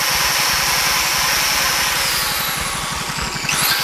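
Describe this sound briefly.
Electric angle grinder fitted with a paint-removal disc running against a flat steel spoke, stripping the surface.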